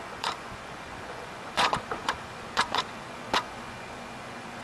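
A series of about seven short, sharp clicks and knocks of things being handled, irregularly spaced, the loudest a little over one and a half seconds in.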